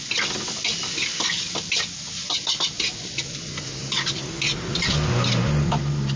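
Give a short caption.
Onion, garlic and sliced mushrooms sizzling in a metal wok while a spatula stirs them, scraping and clacking against the pan many times.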